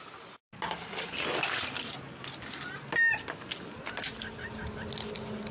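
Water sloshing in a metal basin as crabs are washed by hand, with small clicks of shell being handled. A chicken gives one short squawk about three seconds in.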